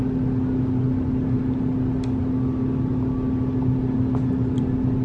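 Steady low mechanical hum with one strong held tone, from a running household appliance or air-handling unit. A few faint short ticks sound over it.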